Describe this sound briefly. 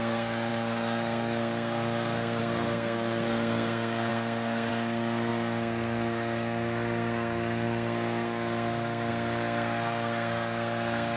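Petrol-engined balloon inflator fan running steadily at full speed, a constant engine note that does not change, while the propane burner fires flame into the envelope during hot inflation.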